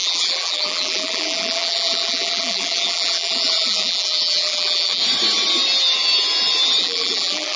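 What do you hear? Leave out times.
Pigeons cooing in low, repeated phrases, over a loud high hiss that switches on and off in long stretches and a faint steady tone that slowly wavers in pitch.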